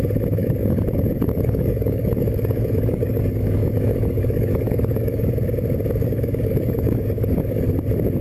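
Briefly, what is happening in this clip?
Rat rod's engine running at a fairly steady cruise speed while driving, breathing through a home-built intake and Stromberg carburetors.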